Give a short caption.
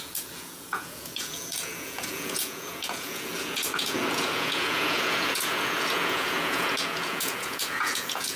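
Tempering spices (mustard seeds, cumin seeds, black pepper, curry leaves) sizzling in hot ghee in a clay pot, stirred with a wooden spatula, with many small sharp crackles throughout.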